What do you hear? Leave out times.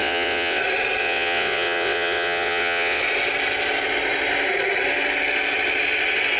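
Scale-model Cat 966 wheel loader's small electric drive motors and gearboxes whirring and rattling as it drives and pushes dirt. A high whine wavers slightly with motor speed.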